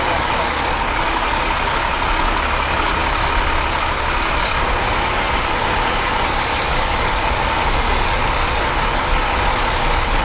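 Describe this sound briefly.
Diesel engine of an M142 HIMARS launcher truck running steadily, with a low rumble.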